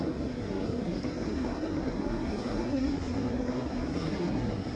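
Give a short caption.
Road traffic heard from a moving bicycle: a steady, loud rush of passing vehicles and riding noise.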